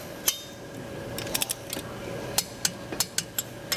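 Click-type torque wrench on a car's wheel lug nuts: a run of sharp, irregular metallic clicks as the ratchet head is worked and the wrench clicks over at its set torque of 76 foot-pounds, the signal that each nut is tight.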